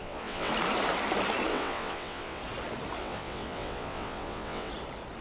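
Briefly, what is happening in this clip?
Wet squid pieces being stirred and turned with a silicone spatula in a glass bowl.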